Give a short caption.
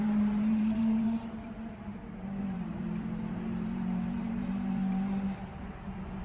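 Car engine and road noise heard from inside the cabin as the car accelerates on a highway. The engine note climbs in pitch and steps through several gear changes.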